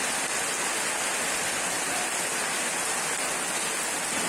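Steady rain falling on a wet paved street, an even hiss at an unchanging level.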